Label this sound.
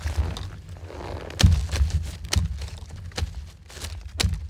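rustling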